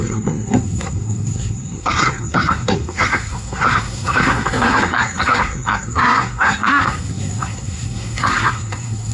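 White domestic ducks quacking: a dense run of short quacks from about one and a half to six and a half seconds in, and one more near the end.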